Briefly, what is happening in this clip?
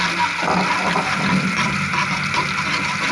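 Crushed garlic sizzling in a little oil in a steel wok, a steady hiss.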